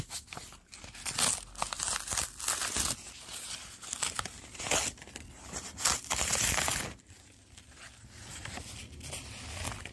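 Corrugated cardboard being cut and torn open by hand: irregular scraping and tearing strokes, with a long loud tear about six seconds in, then only quieter rustling near the end.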